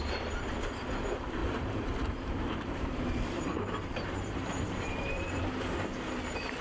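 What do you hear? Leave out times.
SDLG wheel loader's diesel engine running under load as its steel bucket pushes and scoops broken rock and dirt, with rock grinding and scraping.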